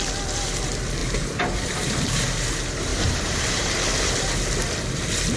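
Wind buffeting the microphone on a fishing boat's rail over a steady low rumble, with waves washing against the hull. A single brief click about one and a half seconds in.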